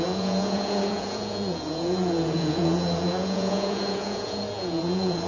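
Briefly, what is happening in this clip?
Bissell PowerForce upright vacuum cleaner running while it is pushed back and forth over a carpeted rug.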